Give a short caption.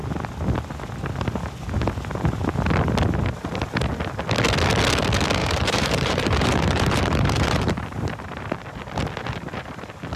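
Wind buffeting the microphone: a loud, fluttering rumble that swells and eases throughout.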